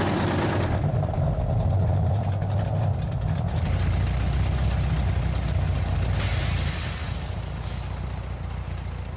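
Engine sound: a loud rev at the start, then a steady low idle that fades away near the end.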